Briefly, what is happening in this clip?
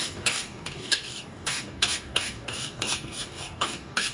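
Metal ladle and wok spatula clanking and scraping against a carbon-steel wok as stir-fried noodles are scooped out, in bursts of rapid strikes, over a steady low rumble.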